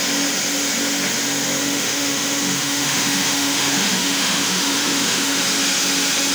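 Belt-driven corn cob grinder powered by an electric motor, running steadily while grinding cobs to powder: a steady hum under a loud hiss, with a lower hum joining about a second in.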